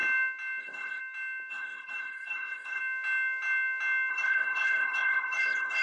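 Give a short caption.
Railroad crossing bell starting up abruptly and ringing steadily in a rapid, even rhythm as the grade-crossing signals activate for an approaching train.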